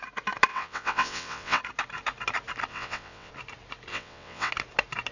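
P-38 can opener cutting around the rim of an old C-ration tin can in short levering strokes, a rapid, irregular string of sharp metallic clicks and scrapes.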